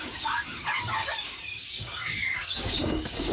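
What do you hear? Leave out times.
Australian king parrots and a Port Lincoln parrot moving about.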